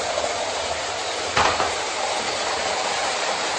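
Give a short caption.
O-gauge clockwork tinplate locomotive and coaches running on tinplate track: a steady whirring and rattling of the spring motor and wheels.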